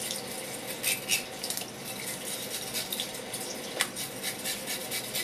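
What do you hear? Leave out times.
Tap water running steadily onto a wooden cutting board and a whole red gurnard, with many quick small scratches and ticks of a kitchen knife blade scraping off the fish's tiny scales.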